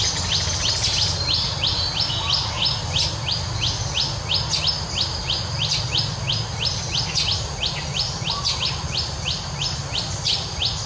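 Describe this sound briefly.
Outdoor ambience.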